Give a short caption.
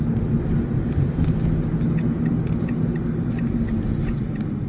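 Engine and road noise inside a moving van's cabin: a steady low rumble.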